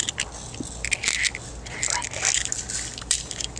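Irregular crunching and crackling clicks, with a few louder sharp clicks among them.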